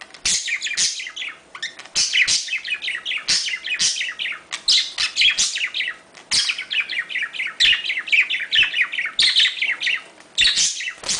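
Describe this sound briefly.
Budgerigars chattering during mating.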